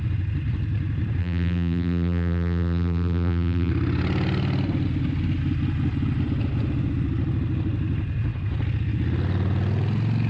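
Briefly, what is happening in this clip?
Harley-Davidson Forty-Eight's air-cooled 1200 cc V-twin running under way, its pitch rising and falling several times as the throttle is opened and closed.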